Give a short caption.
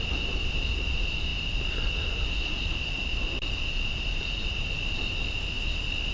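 Steady chorus of night insects, a continuous high trill.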